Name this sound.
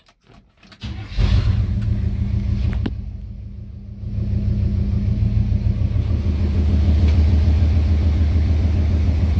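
truck engine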